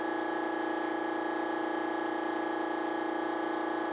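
Steady drone of a running machine, one constant pitch with a high whine above it, holding an even level.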